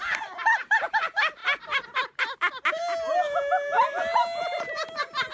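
Elderly women laughing hard: a quick run of short laughs, then a long drawn-out voiced note about three seconds in.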